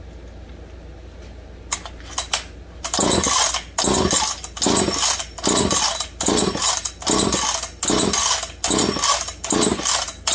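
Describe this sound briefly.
Old two-stroke chainsaw powerhead being pull-started.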